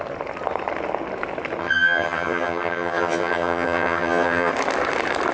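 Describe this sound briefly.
Large Delhi appalam sizzling and crackling as it deep-fries in hot oil in an iron kadai, held under with a wire skimmer.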